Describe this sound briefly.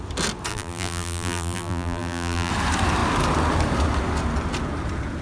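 A passing vehicle.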